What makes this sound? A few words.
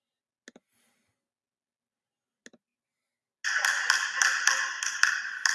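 basketball dribbling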